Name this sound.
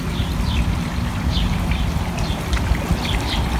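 birds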